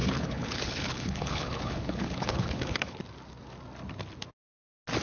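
Footsteps and handheld-camera rustle of someone walking on a wet paved path, with scattered sharp clicks. The sound gets quieter about three seconds in and cuts out for about half a second near the end.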